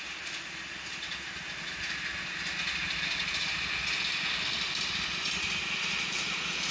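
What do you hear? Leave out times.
5-inch gauge miniature steam locomotive running along the track and approaching, growing steadily louder, with irregular clicks of the wheels on the rails.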